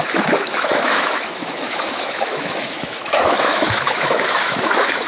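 Feet wading through a shallow stream, water sloshing and splashing around the legs with irregular small splashes, louder from about three seconds in.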